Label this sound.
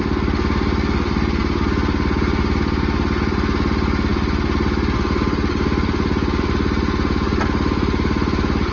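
sawmill engine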